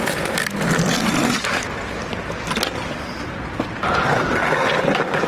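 Skateboard wheels rolling over pavement, a continuous rumbling noise broken by several sharp clacks and knocks of the board.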